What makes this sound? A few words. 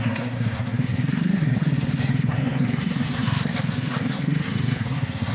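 engine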